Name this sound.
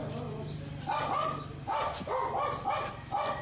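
dog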